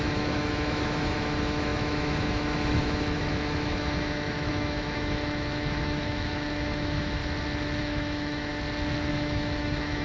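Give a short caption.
Electric RC model plane's motor and propeller, heard from its onboard camera: a steady whine with a strong low hum and several higher tones, over rushing wind noise.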